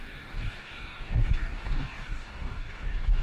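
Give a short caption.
Shallow beach surf sloshing and splashing around a waterproof action camera held right at the waterline, with frequent dull thumps as water and waves hit the housing.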